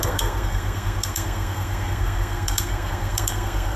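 Computer mouse clicking four times about a second apart, each click a sharp doubled tick, over a steady low electrical hum.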